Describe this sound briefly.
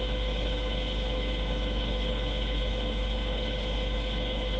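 Steady electrical hum and hiss with several fixed whining tones, unchanging throughout.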